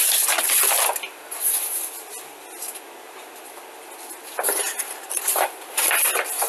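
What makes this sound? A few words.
paper rustling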